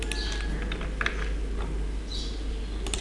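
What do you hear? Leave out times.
Computer keyboard and mouse clicks: scattered light keystrokes and clicks, including the G (grab) shortcut tapped while moving mesh vertices in Blender.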